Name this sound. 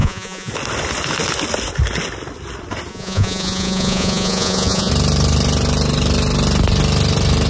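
boat engine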